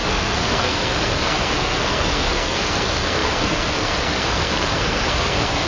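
Waterfall making a steady, even rushing noise.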